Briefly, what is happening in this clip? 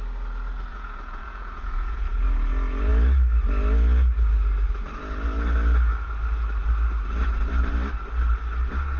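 Off-road dirt bike engine heard from the rider's own bike, running steadily at low speed along a muddy track.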